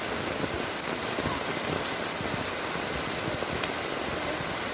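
Heavy rain falling steadily and splashing on flooded ground and wet paving stones.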